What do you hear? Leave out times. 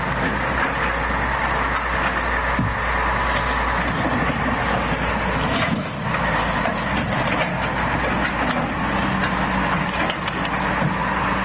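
Excavator engine running steadily under load while its bucket smashes and crushes a boat hull, with repeated cracking and splintering.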